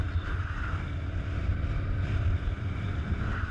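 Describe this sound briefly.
A sport motorcycle running at highway speed, its engine drone half buried under steady wind rush buffeting the camera's microphone.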